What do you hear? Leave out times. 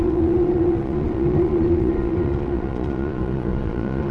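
Tobu 10000-series electric train running at speed, heard inside motor car MoHa 13453. The traction motors and gears give a steady hum over the wheel-and-rail noise, with a few light clicks later on.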